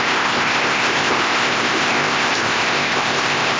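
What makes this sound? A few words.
forging hammer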